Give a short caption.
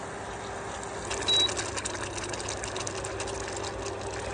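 Thick sweet fish sauce bubbling in a pan on the stove, with soft crackling pops over a steady low hum.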